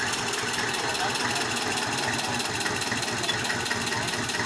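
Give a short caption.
Small Diema narrow-gauge diesel locomotive engine running, growing louder as it approaches.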